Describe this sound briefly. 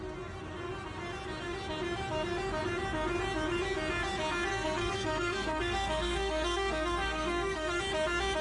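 Truck horns sounding without pause from a passing convoy of lorries.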